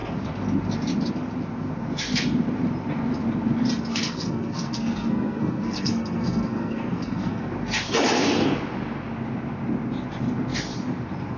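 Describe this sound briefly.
Highway guardrail roll forming machine running.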